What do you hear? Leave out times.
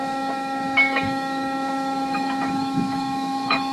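Steady machinery hum, with several sharp metal clinks and knocks as the brake-test bracket and pin are fitted to a mooring winch drum.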